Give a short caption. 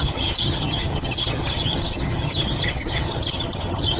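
Many small birds chirping steadily in the background, with faint rustling and creasing of paper being folded by hand.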